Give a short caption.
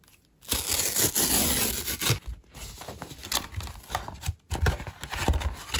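Camera packaging torn and crinkled by hand.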